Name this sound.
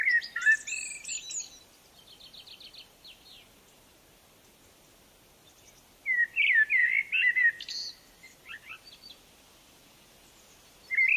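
bird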